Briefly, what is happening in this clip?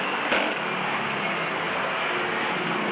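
Steady motor-vehicle traffic noise.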